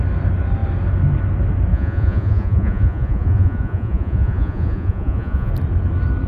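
Outdoor ambience: a steady low rumble.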